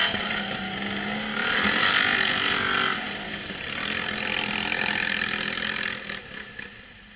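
Quad bike (ATV) engine revving unevenly as it pulls away through mud and water, then fading as the quad moves off.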